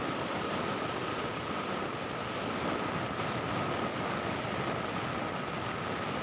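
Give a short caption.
Wind rushing over the microphone of a moving motor scooter, with road and engine noise under it and a thin steady whine running through.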